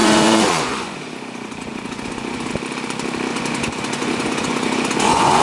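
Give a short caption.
New Zenoah G62 single-cylinder two-stroke model-aircraft engine running in on a test stand, turning a 23x8 propeller.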